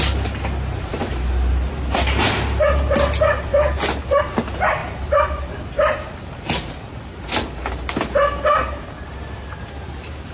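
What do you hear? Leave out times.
A dog barking again and again in short barks, mixed with sharp wooden knocks and clacks as dry coconut-frond stalks and sticks are handled on the pile.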